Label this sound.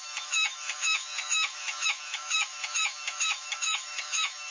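power hammer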